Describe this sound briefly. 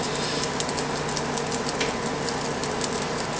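Makeup sponge dabbing foundation onto the face.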